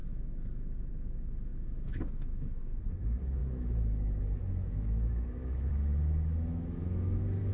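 Van engine and road rumble heard from inside the cabin as the van drives off and speeds up. The engine note rises from about two and a half seconds in, dips briefly near the middle, then climbs again. There is a single short click about one and a half seconds in.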